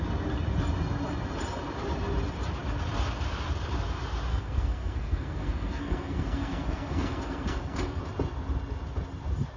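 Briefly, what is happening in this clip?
Heritage passenger carriages rolling past close by, wheels clacking over rail joints with a steady rumble.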